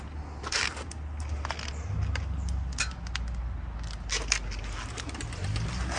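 Footsteps on a tarmac driveway with scattered clicks and rustles, over a steady low rumble.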